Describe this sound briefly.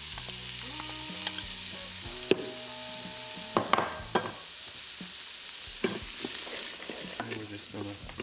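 Diced onion and carrot dropped into hot fat in an Instant Pot's inner pot on sauté, setting off a loud sizzle that starts suddenly and slowly eases off. Sharp clicks of stirring against the pot come through it.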